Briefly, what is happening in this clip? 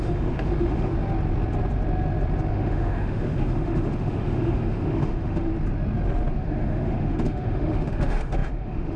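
Kubota M7060 tractor's diesel engine running while it pushes snow with a pusher plow.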